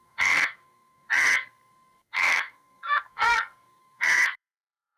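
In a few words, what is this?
bird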